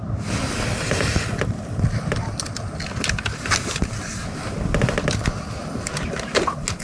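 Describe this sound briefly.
Handling noises: irregular clicks, taps and rustles as a crappie is held and lifted on a handheld lip-grip fish scale.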